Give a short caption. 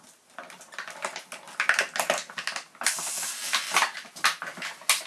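Cardboard packaging being handled: a toy box scraping and sliding against a cardboard sleeve.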